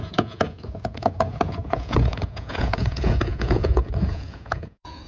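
Pet rodent gnawing and scratching at a hole it has torn in its enclosure wall: rapid, irregular clicks and scrapes that cut off suddenly about four and a half seconds in.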